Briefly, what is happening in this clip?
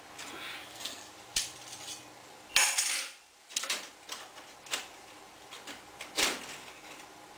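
Light plastic PVC ceiling tiles clicking and knocking against the ceiling grid as they are handled and pushed into place.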